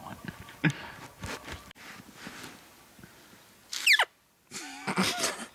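Elk call blown by a hunter: about three and a half seconds in, a loud high squeal falling steeply in pitch, then after a short break about a second of lower, rougher notes. Light rustling and clicks come before it.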